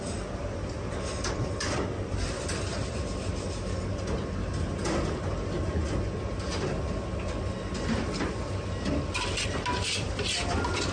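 Perforated metal skimmer clinking and scraping against a wok and a ceramic plate while fried chicken and fried garlic are dished out. There are scattered clinks, with a cluster of sharper ones near the end, over a steady low hum.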